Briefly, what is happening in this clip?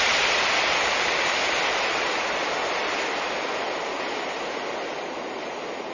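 A steady, even hiss of noise that slowly and smoothly fades out.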